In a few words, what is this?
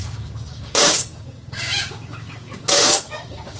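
shovel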